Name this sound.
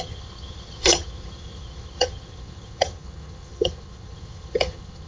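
spoon on pan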